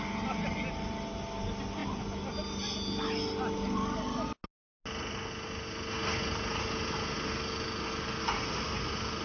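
Steady drone of farm machinery running, with a fixed humming tone. About halfway through it cuts out for half a second, and a similar steady machine hum then carries on.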